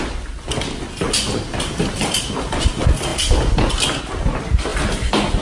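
Footsteps of a person walking, with knocks and rustle from a hand-held camera being carried.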